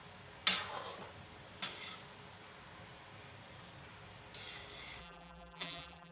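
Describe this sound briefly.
Kitchen clatter: about seven sharp knocks and clinks of bottles and cookware being handled and set down on a tiled counter and shelf.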